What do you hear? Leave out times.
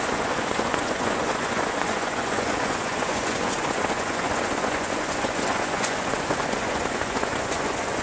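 Steady rain falling on a surface, a dense even hiss.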